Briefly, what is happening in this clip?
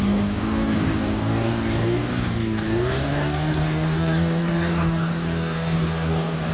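Off-road 4x4 engines, a Suzuki Vitara among them, labouring and revving in low gear through deep mud, the engine pitch rising and falling as the throttle is worked. The sound comes in several clips that break off suddenly.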